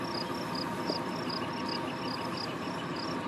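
An insect chirping high and rhythmically, in short pulses two or three times a second, over steady outdoor background noise.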